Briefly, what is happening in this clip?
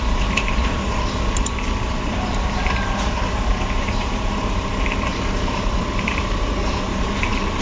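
Steady electrical hum and background noise with scattered computer-mouse clicks.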